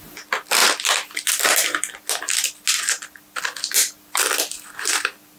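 Plastic snack packet of animal biscuits crinkling as it is handled and opened: a run of short, sharp crackly rustles.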